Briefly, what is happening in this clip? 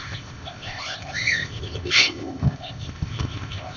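Chickens clucking in runs of short low notes, with small birds chirping in quick high trills over them and a few sharp clicks.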